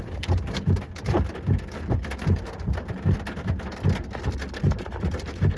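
Rain pattering on a vehicle's windshield and body while driving, over a regular low thumping about two and a half times a second.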